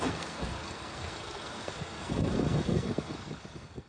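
Steady outdoor noise of a motor vehicle running close by. A louder stretch of irregular low thumps and rumbling starts about two seconds in and lasts just over a second.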